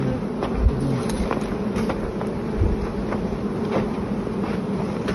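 A mass of honeybees buzzing in a steady drone around hives a bear has broken open, their frames torn out and scattered. A few light knocks sound over it, the loudest about half a second in.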